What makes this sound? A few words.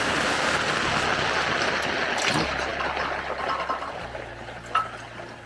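rain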